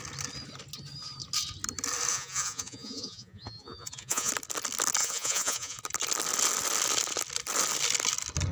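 Grain rattling and hissing as it is scooped by hand from a steel bowl and scattered onto gravel, with a denser, steady pour from about halfway through until near the end. A few short high chirps sound in the first half.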